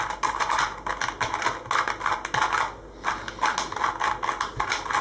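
Bandaged 2x2 puzzle cube turned quickly by hand during a solve: rapid clicking and clacking of the plastic layers, in two runs with a short pause about two and a half seconds in. The cube is a little tight and not yet lubricated.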